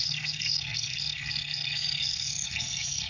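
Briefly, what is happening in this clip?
Kingfisher nestlings in an earth burrow giving a dense, rapid chorus of high begging calls as a parent arrives with a fish. A low steady hum runs underneath.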